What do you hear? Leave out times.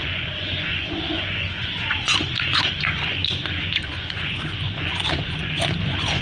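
Popcorn crunching.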